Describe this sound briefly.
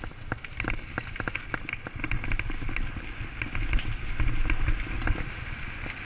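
Mountain bike riding noise picked up by the rider's camera: a low rumble of wind on the microphone and tyres rolling over tarmac and gravel, with frequent clicks and rattles from the bike over the bumps.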